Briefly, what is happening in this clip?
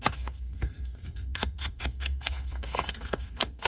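Round foam ink blending tool dabbed and swiped along the edges of a paper ticket.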